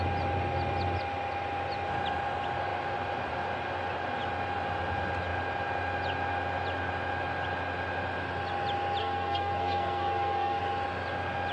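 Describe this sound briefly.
Short, high peeps from newly hatching Australorp chicks, scattered throughout, over a steady mechanical hum with a fixed tone.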